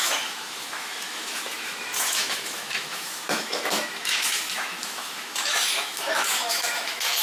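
Hard plastic parts of a toy robot kit clicking and clattering as they are handled and fitted together, with a metal screwdriver knocking on plastic and the tabletop. Irregular sharp clicks and knocks come in clusters, the loudest near the end.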